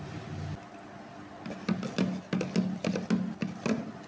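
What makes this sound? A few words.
spoon stirring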